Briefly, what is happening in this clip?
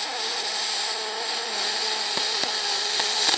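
Aluminum MIG welding arc from a spool gun with 0.030 wire under pure argon. The arc strikes suddenly and settles into a steady, loud hiss with a few crackles.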